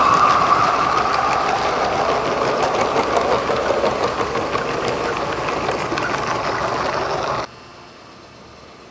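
A model garden-railway train running past close by, its coach wheels clattering over the track in a rapid stream of small clicks that slowly fades, then cuts off abruptly about seven and a half seconds in to faint background hiss.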